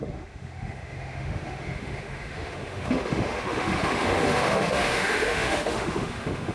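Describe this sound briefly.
A diesel railcar runs over a level crossing.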